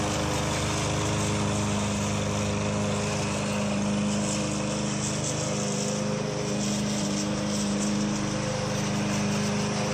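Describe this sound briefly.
Walk-behind gas push mower's small engine running steadily while it cuts grass.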